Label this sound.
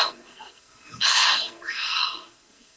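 breathing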